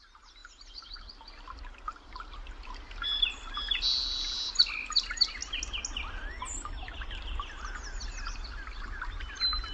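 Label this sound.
bird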